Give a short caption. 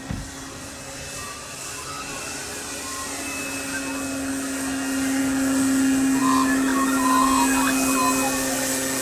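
Engine of a 1/4 scale radio-controlled DH82 Tiger Moth biplane model in flight, a steady droning note.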